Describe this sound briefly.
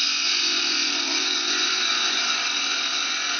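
Wood lathe running with a steady motor hum while a turning tool cuts the spinning cedar blank in a loud hiss.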